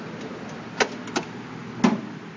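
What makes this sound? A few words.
tractor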